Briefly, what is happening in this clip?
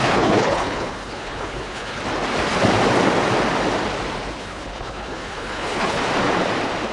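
Calm sea wash.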